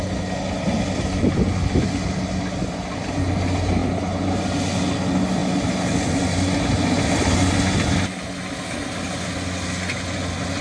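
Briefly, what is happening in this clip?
Kubota DC70G combine harvester's diesel engine running steadily under load as the machine cuts and threshes rice, a low, even hum.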